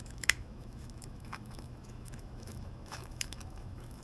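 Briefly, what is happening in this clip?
Rib bones of a grunt being cut through while butterflying the fish, giving about six short, crisp crunching snips at irregular spacing.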